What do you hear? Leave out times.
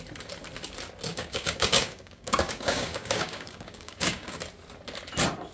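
Thin plastic bag liner crinkling as it is opened and handled, in repeated bursts of rapid crackling.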